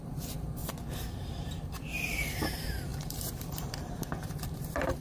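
A trading card being slid into a rigid plastic top loader by gloved hands: faint rustling and small clicks, a brief scraping slide a little before halfway, and a sharp plastic tap about four and a half seconds in.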